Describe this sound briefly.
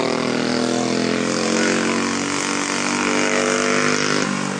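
Racing go-kart's small single-cylinder engine running hard as it laps a dirt oval, its pitch rising and falling again and again as the driver gets on and off the throttle through the turns, loudest as it passes close by.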